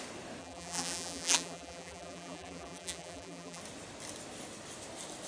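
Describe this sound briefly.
Scratching at a dandruff-flaked scalp through the hair.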